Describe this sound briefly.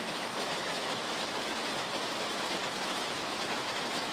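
Rain falling steadily, an even hiss with no breaks or single events.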